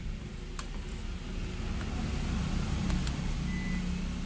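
Steady low engine-like rumble in the background, a little louder in the second half, with a sharp snip about half a second in as flush side cutters clip a diode lead on a circuit board.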